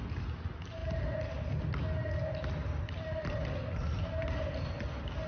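A basketball being dribbled on a wooden gym floor: sharp bounces, settling from about half a second in into a steady rhythm of roughly two a second, each followed by a short ringing tone, over a steady low rumble.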